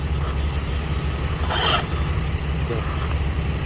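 Low, steady whir of an RC4WD TF2 K5 Blazer scale truck's electric motor and drivetrain as it backs up in the mud, with a short scratchy noise about two seconds in.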